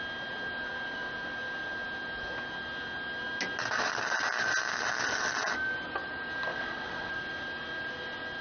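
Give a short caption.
MIG welder tack-welding steel chain links.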